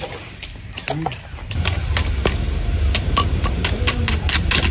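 Firewood crackling and popping in a small open fire under clay cooking pots: irregular sharp snaps that come thicker from about two seconds in, over a low steady rumble.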